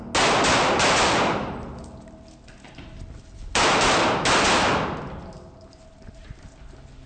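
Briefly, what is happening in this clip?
Pistol shots fired in quick pairs and short strings, each ringing with a long echo in an indoor range hall.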